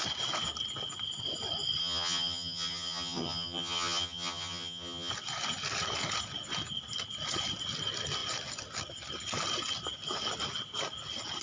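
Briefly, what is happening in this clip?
Hands scraping soil and plucking termite mushrooms from the ground: faint, irregular crunches and rustles, a few of them louder. Under them runs a steady high trill of night insects.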